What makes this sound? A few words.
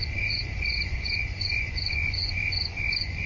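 cricket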